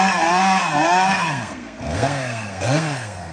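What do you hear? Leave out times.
Chainsaw cutting into the base of a maple trunk, the engine pitch rising and sagging as the chain bites and clears.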